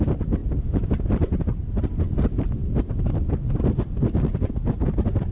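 Wind buffeting the microphone of a camera mounted on an open-top car as it drives: a loud, rough, low rumble that flutters irregularly throughout.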